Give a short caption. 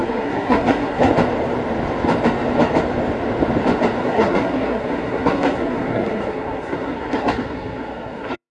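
Diesel trains at a single-track passing station: a steady engine hum.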